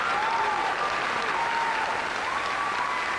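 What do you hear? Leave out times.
Theatre audience applauding.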